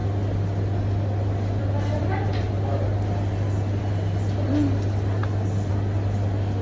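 A steady low hum, even in level, under faint background voices, with a brief vocal murmur about four and a half seconds in.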